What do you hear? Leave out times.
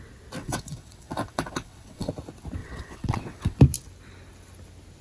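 A cat batting and pawing at a toy and wrapped presents.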